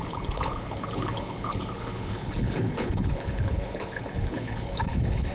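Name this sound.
water dispenser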